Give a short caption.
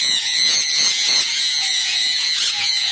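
A flock of caged parrots, including sun conures, chattering, chirping and squawking together in an aviary, a dense, continuous, high-pitched din.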